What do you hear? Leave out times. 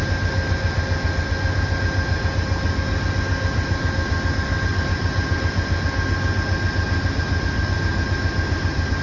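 Amtrak GE P42DC diesel locomotive idling while the train stands still.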